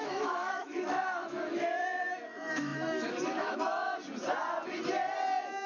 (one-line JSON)
{"title": "Štós, Slovakia - Slovenska Utopia", "date": "2011-06-26 01:26:00", "description": "Glimpses of a seemingly utopian society: Slovaks and Roma spontaneously jamming and singing Czechoslovak pop classics, right on the main square of the eastern Slovak village of Štós during the project Kinobus 2011.", "latitude": "48.71", "longitude": "20.79", "altitude": "451", "timezone": "Europe/Bratislava"}